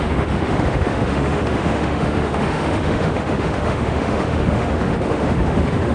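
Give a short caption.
Steady wind roar buffeting the microphone over the running Kawasaki ZRX1200S inline-four engine, as heard while riding at a constant speed.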